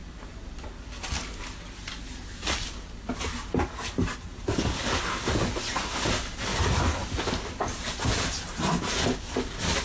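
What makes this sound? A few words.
cardboard box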